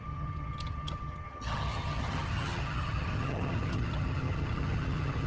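A couple of faint clicks from a Phillips screwdriver turning a mass airflow sensor screw, then, about a second in, a steady low mechanical rumble with a hiss starts up, swells briefly and keeps running.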